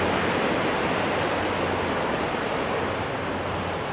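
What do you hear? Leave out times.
Muddy flash-flood water rushing down a desert arroyo.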